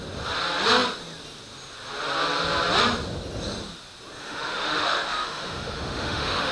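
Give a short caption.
Brushless motors and propellers of a small F330-size quadcopter humming in a hover, the pitch wavering and swelling several times with throttle changes.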